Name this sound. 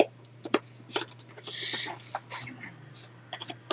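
flash card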